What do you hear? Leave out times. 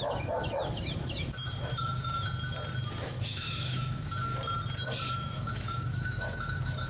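Goats bleating in the field, with steady high chirping in the background.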